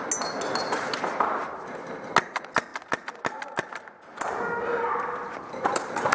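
Airsoft guns firing in an indoor arena: irregular sharp snaps of shots and BB hits, a cluster of them in the middle and a few more near the end, over a haze of distant voices.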